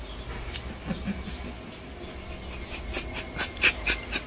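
A woman's quiet, stifled laughter close to the microphone: a run of short breathy puffs and clicks that come faster from about two and a half seconds in.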